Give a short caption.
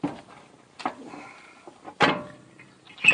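Steel truck wheel being worked onto the hub's lug studs.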